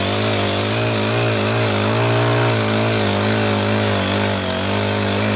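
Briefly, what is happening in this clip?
Small single-cylinder four-stroke engine (Honda GX35) of a CY50 folding mini tiller running steadily, its pitch wavering slightly.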